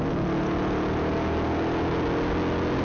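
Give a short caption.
Honda Win 100 single-cylinder four-stroke engine at full throttle.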